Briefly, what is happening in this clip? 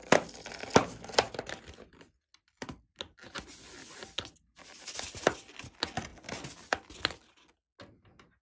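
Latex modelling balloons being rubbed, scraped and cut with scissors.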